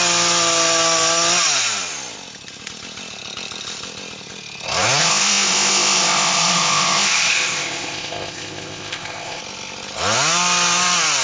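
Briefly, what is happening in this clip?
Husqvarna two-stroke chainsaw cutting wood.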